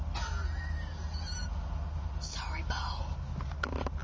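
Steady low rumble of a moving car heard from inside the cabin, with short snatches of voices over it and a sharp click near the end.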